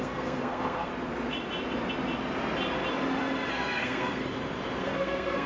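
Large modern farm tractors' diesel engines running as they drive past close by one after another, with tyre noise on the road. Short horn toots sound a little after a second in and again about two and a half seconds in.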